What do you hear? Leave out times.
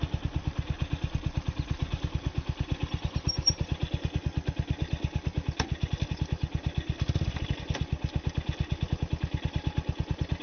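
Motorcycle engine running.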